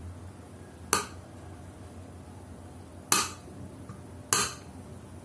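A metal spoon knocks against a plastic bowl four times, a second or two apart, as it chops pieces of fried tempeh.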